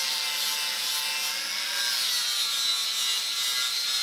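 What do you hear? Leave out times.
Angle grinder grinding out a V-groove in a steel hinge piece, preparing the joint for welding.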